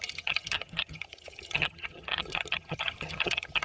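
Underwater sound picked up by a submerged camera: irregular crackling and bubbly pops, closely spaced and uneven, over a low steady hum.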